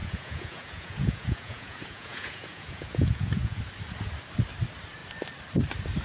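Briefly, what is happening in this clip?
Irregular low rumbling gusts of wind on the phone's microphone, with rustling of leafy greens as leaves are picked by hand.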